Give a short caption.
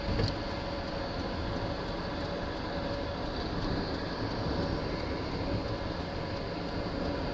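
Steady road and engine noise heard inside a moving car at highway speed.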